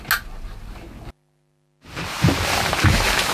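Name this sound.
knocks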